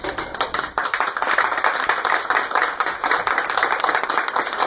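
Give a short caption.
Audience clapping.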